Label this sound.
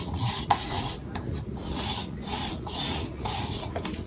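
plastic cup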